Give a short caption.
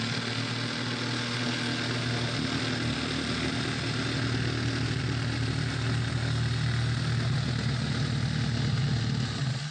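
A few sharp knocks and clicks.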